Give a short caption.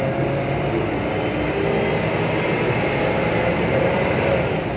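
Daewoo BH115H city bus under way, heard from inside the cabin.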